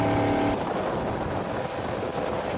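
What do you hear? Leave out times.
Tow boat's engine running at a steady pull speed.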